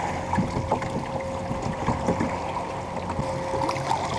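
Small plastic dinghy under way on a Watersnake 54 lb-thrust electric trolling motor: a steady faint motor whine and hum, with small waves slapping and splashing irregularly against the hull as it pushes into a headwind chop.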